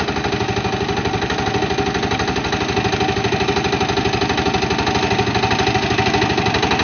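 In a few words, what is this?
tractor engine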